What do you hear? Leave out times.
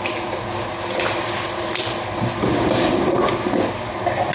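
Kitchenware being handled: scattered clinks and knocks of pots, lids and a glass jar.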